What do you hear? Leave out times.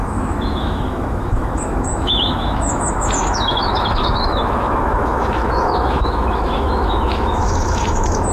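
Several small birds chirping and singing, with short high calls and whistles scattered throughout over a steady low background rush.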